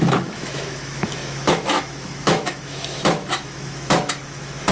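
Kitchen knife chopping through a sausage onto a bare stainless-steel sink counter: about nine sharp knocks of the blade hitting the metal, at irregular intervals, some in quick pairs.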